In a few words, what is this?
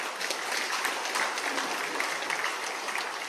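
applause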